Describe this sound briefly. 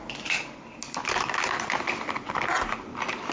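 Handling noises close to the microphone: a few sharp clicks.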